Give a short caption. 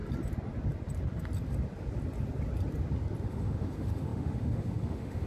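Street traffic: cars passing along a seaside road, heard from the sidewalk as a steady low rumble.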